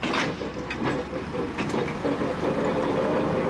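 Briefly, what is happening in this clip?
GE 23-ton locomotive rolling slowly past, its wheels knocking and clacking irregularly over the rail joints. Its running sound grows louder and steadier.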